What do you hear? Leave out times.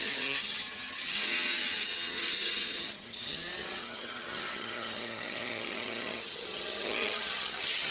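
Several small 65 cc two-stroke youth motocross bikes racing, their engines revving up and falling back over and over, with several overlapping whines rising and falling in pitch as the bikes pass.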